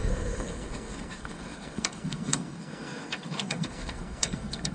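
Scattered light clicks and metal taps of hand tools being used on a combine harvester during repair work, with a few quick taps close together about four and a half seconds in.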